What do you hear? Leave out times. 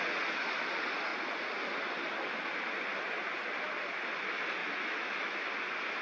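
Ocean surf washing up a sandy beach.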